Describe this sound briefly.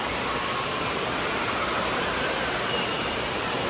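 Steady rush of water pouring out of a tube water slide's exit and churning across its splash-down pool.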